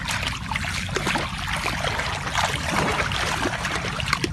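Water splashing and sloshing as a person wades through shallow, muddy floodwater, in many short irregular splashes.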